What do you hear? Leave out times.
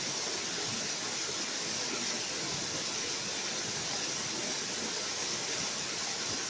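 Small waterfall running down a rock face in thin streams: a steady, unbroken rush and hiss of falling water.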